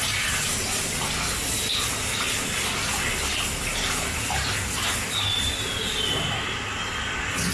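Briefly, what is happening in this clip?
Kitchen tap running into a stainless steel sink while a metal pot is washed and rinsed, with a few short clinks.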